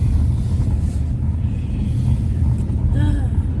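Steady low rumble of a Honda CR-V's engine and tyres on a wet road, heard inside the car's cabin. A short voice sound comes near the end.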